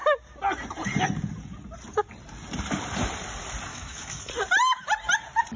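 A heavy splash as a man drops backwards off the rim of an above-ground pool into the water, followed by a few seconds of water sloshing.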